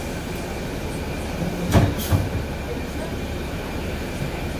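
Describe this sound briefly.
Inside a NABI 416.15 transit bus under way: a steady engine and drivetrain drone with a constant high whine and body rattles.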